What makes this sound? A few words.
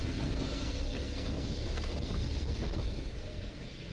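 motorcycle engine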